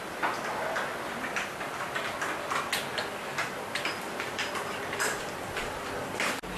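Light clicks and taps at an uneven pace, one or two a second, with a louder knock near the end.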